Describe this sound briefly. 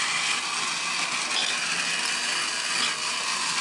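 A battery-powered toy Thomas engine running on plastic track: the steady whir of its small motor, with frequent sharp plastic clicks and clinks.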